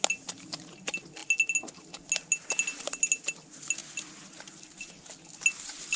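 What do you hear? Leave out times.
A duck being plucked by hand, its feathers pulled out in quick little tearing clicks.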